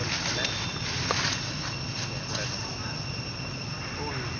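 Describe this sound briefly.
Forest ambience: a steady low hum and a few thin steady high tones, broken by several short rustles or crunches.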